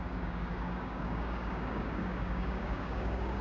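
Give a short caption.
Double-decker bus driving: a steady engine hum with road and traffic noise around it.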